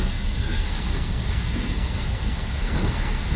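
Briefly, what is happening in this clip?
Electric commuter train heard from inside the passenger car while running at speed: a steady loud rumble of wheels on rails with scattered faint clicks from the track.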